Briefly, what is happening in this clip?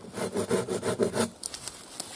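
Silky Zubat 330 curved pruning saw cutting through a log, worked one-handed in rapid back-and-forth strokes.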